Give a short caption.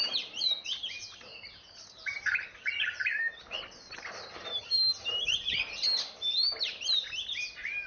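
Several caged songbirds calling and singing at once, a dense, continuous mix of overlapping chirps, trills and short whistled phrases.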